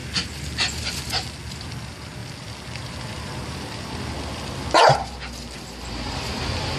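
A dog barks once, short and loud, about four and a half seconds in, after a few faint clicks.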